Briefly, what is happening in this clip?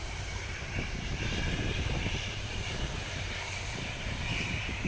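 Jet engines of an Etihad Airways airliner running on the runway.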